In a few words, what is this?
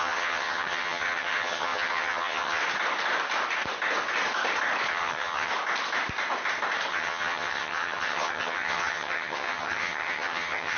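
applause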